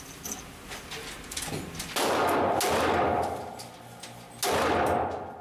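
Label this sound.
pistol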